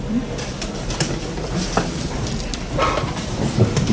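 Rustling of book pages being leafed through and a handheld microphone being handled, with a few soft clicks and knocks from the handling.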